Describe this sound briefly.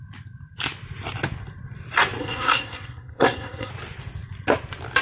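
A hoe chopping into hard, dry, stony soil.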